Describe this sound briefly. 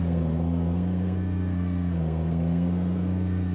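JCB Fastrac 3230 Xtra tractor's six-cylinder diesel engine running on the move.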